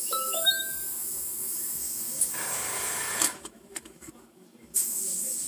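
Airbrush spraying with a steady high hiss of air, which stops for about a second and a half past the middle and then starts again. A small motor hums low underneath throughout.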